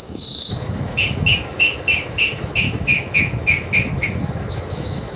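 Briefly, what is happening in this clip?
Caged lark (an Irani jal) singing.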